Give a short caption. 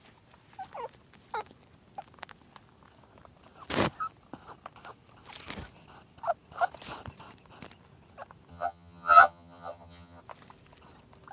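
Rabbit noises: irregular short squeaks and clicks.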